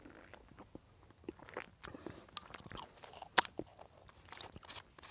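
Screw cap being twisted off a bottle of red wine: a run of small crunching, grinding clicks as the cap turns, with one sharp crack about three and a half seconds in.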